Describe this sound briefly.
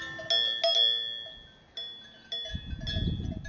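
Cowbell clanking in irregular strikes, each ringing out and fading.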